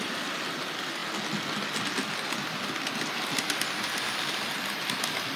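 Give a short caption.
Model trains running on the layout's track: a steady rumbling hiss of motors and wheels on rail, with faint scattered clicks.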